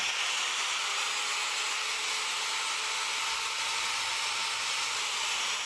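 CM4 electric marble cutter running steadily with no load, motor and gearing whirring on a freshly replaced gear bearing during a test run.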